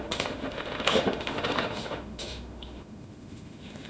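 Plastic packet of frying mix crinkling in quick crackling clicks as the powder is shaken into a steel mixing bowl, dying away after about two and a half seconds.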